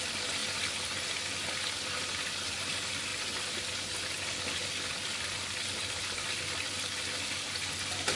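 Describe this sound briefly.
Oil sizzling steadily as a whole tilapia deep-fries in a pan, with a couple of sharp pops.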